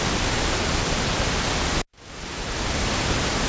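Steady recording hiss, the background noise of a narration microphone. About halfway through it cuts out to silence for an instant, then fades back in over about a second.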